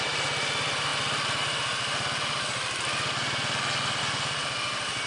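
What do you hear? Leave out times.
ATV engine running under load as it pulls a single-bottom plough through the soil, with a steady high whine.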